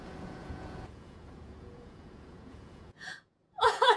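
Steady low room hum with faint steady tones, which cuts off suddenly about three seconds in. Near the end, a woman's voice gasps and whimpers.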